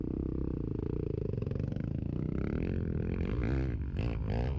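Trail dirt bike engine revving hard under load as it climbs a steep hill. Its pitch wavers up and down from about halfway as the throttle is worked.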